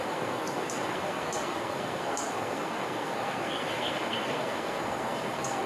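Shallow river running over stones, a steady rushing sound. Short high bird chirps come through it now and then, with a quick run of them near the end.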